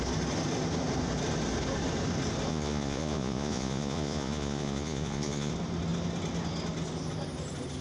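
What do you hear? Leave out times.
Inside a LiAZ-5292.22 low-floor city bus on the move: a steady low diesel engine drone with road and body rattle noise.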